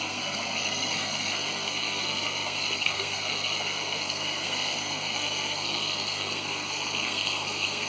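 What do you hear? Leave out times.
Aquarium filtration running: a steady, unbroken rush of water from the tank's pump and filters.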